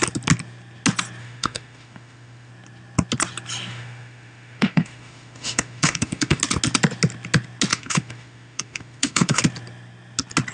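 Typing on a computer keyboard: quick, irregular runs of keystrokes with short pauses between them, over a faint steady low hum.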